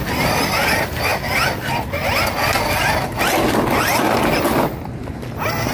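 Plastic ride-on toy motorbike rattling and clicking as it is handled and rolled, with many short clicks and scattered short chirping glides over it.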